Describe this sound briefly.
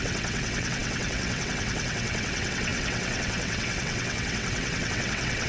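Helicopter in flight heard from on board: its rotor and turbine running steadily.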